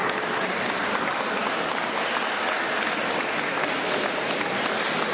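Audience applauding, many hands clapping at an even level.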